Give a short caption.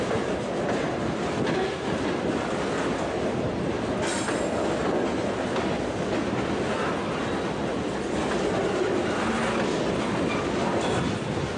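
Freight cars of a passing train rolling by: a steady rumble of steel wheels on rail, broken by repeated clicks as the wheels cross rail joints.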